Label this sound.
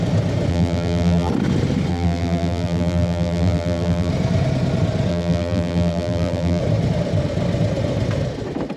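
motorcycle engine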